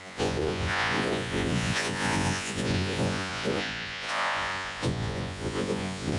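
Inline skate wheels rolling and carving across a wooden skate bowl: a steady rumble with sharp knocks, one about half a second in and two more near the end.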